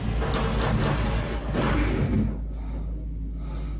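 A razor blade scraping as it is drawn through wallpaper on the wall, with a few light knocks. It quietens about two and a half seconds in.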